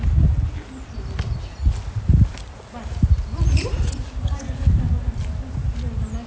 Sound effects > Human sounds and actions
9 Boulevard Montrose
Urban noise, caused by traffic and human activity, disrupts daily life and affects both residents and local wildlife. It reduces the overall sense of peace in the environment.
Marseille, Urbanisation